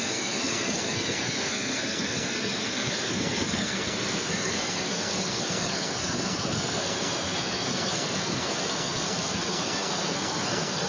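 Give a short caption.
Waterfall pouring down a rock face: a steady rush of falling water.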